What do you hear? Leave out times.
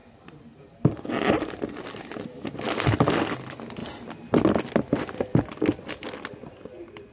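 Paper sandwich wrapper crinkling in irregular bursts as it is handled.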